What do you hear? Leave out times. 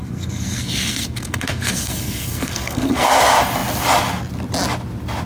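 Pages of a picture book being turned and the book handled: paper rustling and sliding.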